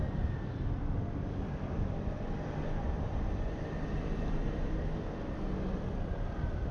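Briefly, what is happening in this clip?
City street traffic heard from a moving bicycle: car and motorbike engines hum steadily over road noise, and a car horn toots.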